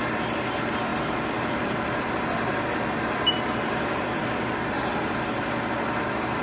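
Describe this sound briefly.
Haas CNC mill running steadily with its spindle turning an edge finder at 1000 rpm.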